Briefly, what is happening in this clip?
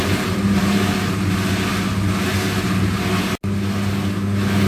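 AEG Lavamat 800HC front-loading washing machine draining: the drain pump hums steadily while the drum tumbles the wet load to distribute it ahead of the spin.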